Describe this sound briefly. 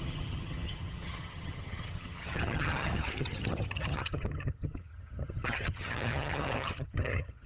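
Steady wind and sea noise on the microphone over open water.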